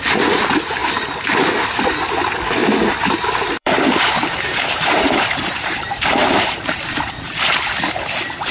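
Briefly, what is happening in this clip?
Water being bailed out of a shallow muddy pool with a plastic bucket.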